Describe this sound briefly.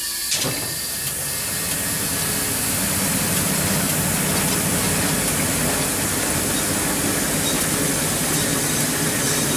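Hunter Road Force wheel balancer spinning a wheel and tire with its load roller pressed against the tread to measure road force.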